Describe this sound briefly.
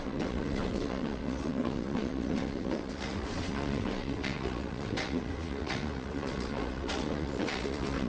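Passenger train running along the line: steady rumble of wheels on rail with irregular clickety-clack of the wheels passing over rail joints, and a low hum under it.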